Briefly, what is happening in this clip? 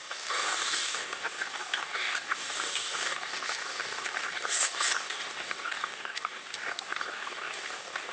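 A dog barking.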